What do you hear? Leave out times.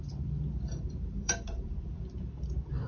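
Close-up eating sounds.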